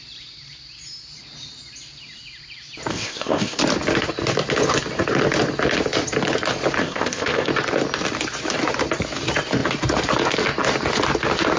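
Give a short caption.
Rapid tapping and scratching of long paper fake nails on a handmade paper laptop keyboard, a dense run of light clicks with paper rustle.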